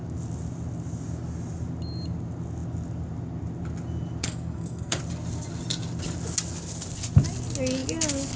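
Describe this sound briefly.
Store checkout ambience: a steady low hum.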